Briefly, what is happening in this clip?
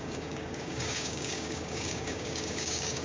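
Foil wrapper being unwrapped by hand, crinkling softly in a few short rustles over a faint steady hum.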